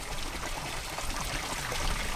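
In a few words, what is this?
stream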